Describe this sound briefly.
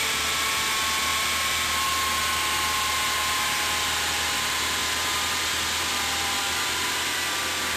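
Kawasaki ZX-6R inline-four through a custom short 4-1-1 exhaust on a dyno: a full-throttle pull.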